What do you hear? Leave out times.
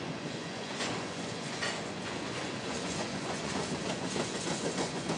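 BNSF freight train passing close by.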